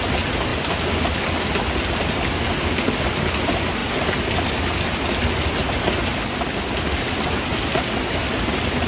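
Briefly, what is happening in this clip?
Steady heavy rain, a dense patter of drops hitting surfaces with no break or change.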